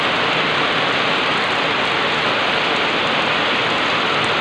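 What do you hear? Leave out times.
Heavy rain falling steadily on a wet paved road and surrounding leaves.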